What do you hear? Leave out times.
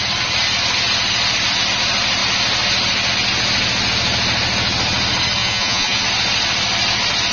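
Vertical band sawmill running steadily: a low motor hum under the even hiss of the band blade ripping planks fed across its table.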